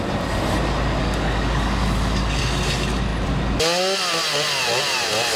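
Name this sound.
chainsaw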